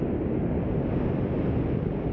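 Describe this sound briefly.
Wind rushing over the camera microphone during a paraglider flight: a steady, loud, low rumble of airflow with no engine note.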